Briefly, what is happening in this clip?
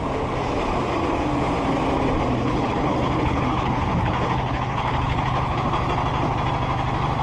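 Go-kart engine running hard at speed.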